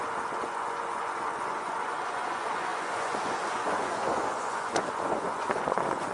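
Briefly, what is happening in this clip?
Riding noise of a RadRover electric fat-tire bike rolling along a paved path: steady tyre and drive noise mixed with wind on the bike-mounted microphone.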